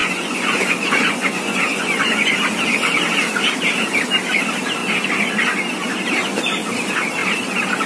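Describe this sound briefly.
A large flock of 13-day-old broiler chicks peeping and chirping continuously in a dense, overlapping chorus.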